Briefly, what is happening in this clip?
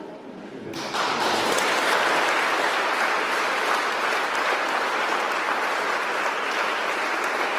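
Church congregation applauding.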